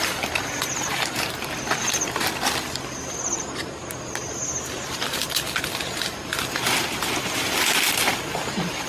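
Leaves rustling and twigs snapping as a bundle of fresh green leaves is handled and pushed into a bush, with a louder burst of rustling about seven and a half seconds in. A short high trill repeats a few times in the first half.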